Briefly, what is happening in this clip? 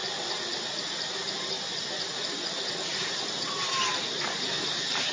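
Steady forest ambience: a continuous high insect drone over an even hiss.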